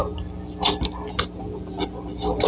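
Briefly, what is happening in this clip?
Close-miked eating of shrimp.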